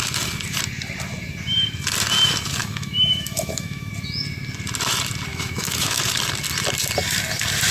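Dry instant noodles being snapped apart by hand and pushed into a coconut, with the plastic noodle packet crinkling: a run of crisp crackles and rustles, busier in the second half. A bird chirps a few times in the background.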